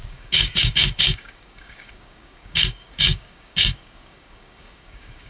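Airsoft rifle firing single shots: a quick string of four sharp cracks about half a second in, then three more, about half a second apart, a couple of seconds later.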